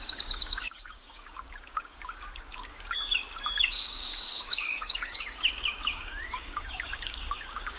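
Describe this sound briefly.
Birdsong: several birds chirping and trilling over a faint hiss.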